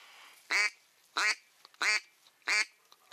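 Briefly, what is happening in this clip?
Duck quacks in repeated series.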